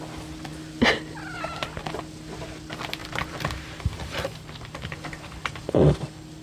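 A tabby cat's short meows: a brief falling call about a second in and a louder, fuller one about six seconds in. Faint clicks of claws on the sisal scratching post come in between.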